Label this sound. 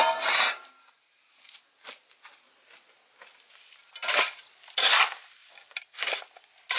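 chopping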